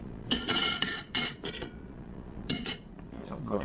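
Tableware clattering: a quick run of short clinks and rattles between about half a second and one and a half seconds in, and one more clink near three seconds.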